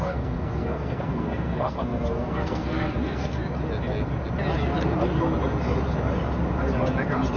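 Steady low running rumble inside the driver's cab of an ICE high-speed train travelling along the line, with indistinct voices talking over it.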